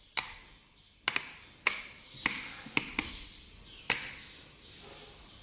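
Rocker light switches on a modular wall switch panel being pressed one after another by finger, giving about eight sharp, irregular clicks over a few seconds.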